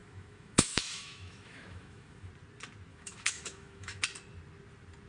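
AEA Challenger .25-calibre PCP air rifle fires a single shot: one sharp crack about half a second in, with a weaker crack right after it. A few light metallic clicks follow around three to four seconds in as the action is cycled for the next pellet.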